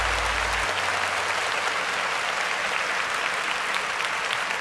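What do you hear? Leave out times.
Crowd applauding, an even wash of many hands with scattered sharp claps.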